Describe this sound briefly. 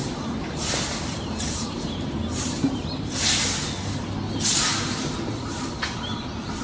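An azure-winged magpie bathing in shallow water: a series of short splashes from its dipping and wing-flapping.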